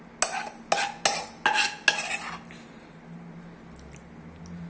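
Steel spoon scraping and clinking against a ceramic plate while mixing thick masala through chicken pieces: five quick strokes in about two seconds, then quieter.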